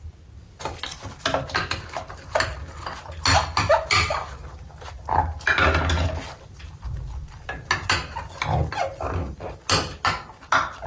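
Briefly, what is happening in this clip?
Painting utensils being washed by hand in a sink of soapy water.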